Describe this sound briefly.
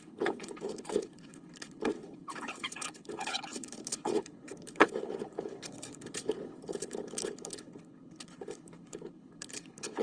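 Fingers rubbing a rub-on furniture transfer's plastic backing sheet down onto a textured painted cabinet door and peeling it back: a run of scratchy crinkles and clicks.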